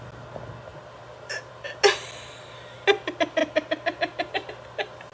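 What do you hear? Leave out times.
A woman laughing hard.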